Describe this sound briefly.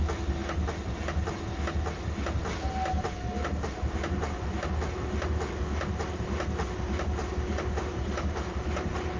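CNC mill broaching a square hole in brass: the square broach in the locked spindle pecks down and back in a fast, regular rhythm of sharp ticks, shaving a couple of thousandths each stroke. Under it runs a steady machine hum.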